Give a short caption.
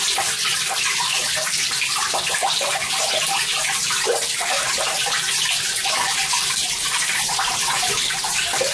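Sacred spring water running steadily over rock in a thin sheet: a continuous splashing rush with frequent small splashes and plinks through it.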